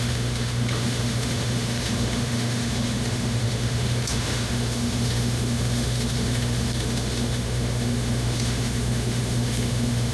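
Stir-fried glass noodles sizzling faintly in the still-hot steel frying pan with the burner just turned off, over a steady low hum. A few light clicks of wooden chopsticks against the pan and plate, the clearest about four and a half seconds in, as noodles are lifted out.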